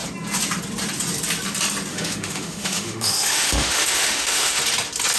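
Kitchen clatter: scattered light clicks and knocks of things being handled, over a light hiss, with one heavy dull thump about three and a half seconds in.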